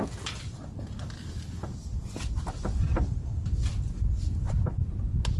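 Handling noise of an AR-15 rifle being lifted from a wooden bench and brought to the shoulder: a few faint clicks and knocks with low rustling and rumble. No shot is fired.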